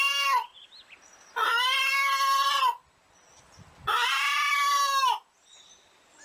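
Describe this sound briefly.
Chicken calls.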